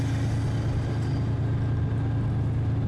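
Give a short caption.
DR1A-series diesel multiple unit heard from on board, pulling away from a station: its diesel engine gives a loud steady drone whose pitch shifts a few times as the train gathers speed.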